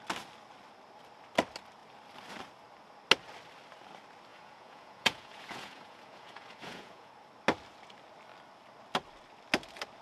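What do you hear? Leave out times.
Machete chopping through weeds and brush.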